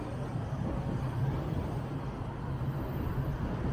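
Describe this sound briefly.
City street ambience dominated by a steady rumble of passing road traffic.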